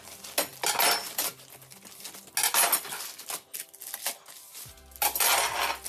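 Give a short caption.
Thin metal stair rods clinking and rattling against each other and the floor as they are pulled out of their plastic bag, with the plastic crinkling; the clatter comes in several separate bursts.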